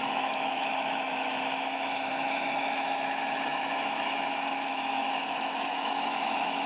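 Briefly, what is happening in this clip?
Radio-controlled model construction machinery running.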